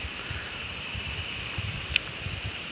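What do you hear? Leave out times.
Steady high insect chorus, a continuous buzz.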